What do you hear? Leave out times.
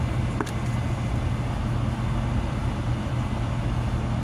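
Steady machine hum with a low drone and a faint thin high whine, unchanging throughout, with a couple of light clicks.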